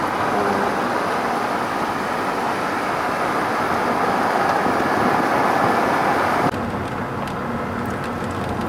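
Steady engine and road noise of a vehicle being driven. The noise drops a little abruptly about six and a half seconds in.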